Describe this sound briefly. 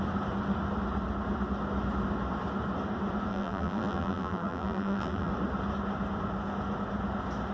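Motor yacht's inboard engines running at low manoeuvring speed, heard inside the helm cabin as a steady drone with a hum just under 200 Hz. A few faint ticks sound over it.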